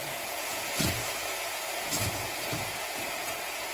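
A small kitchen knife dicing an onion on a wooden chopping board: a few scattered knocks of the blade on the board, the clearest about a second in, over a steady faint hiss.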